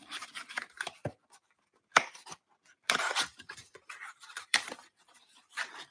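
Small cardboard trading-card box being torn and pried open by hand: a run of short scrapes and rustles with a sharp click about one and a half seconds in and a longer rasp of tearing cardboard just after three seconds.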